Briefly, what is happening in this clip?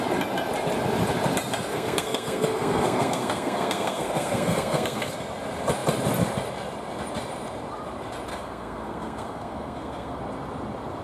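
Passenger coaches of a train rolling past, their wheels clattering over the rail joints.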